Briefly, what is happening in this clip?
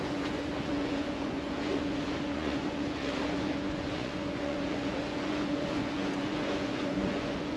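Engine of a wooden motorboat water taxi running under way with a steady drone, over the rush of water along the hull and wind on the microphone.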